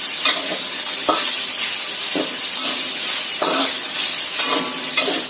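Chicken and aromatics sizzling in hot oil in a wok while being stir-fried, with a metal spatula scraping and knocking against the pan about once a second.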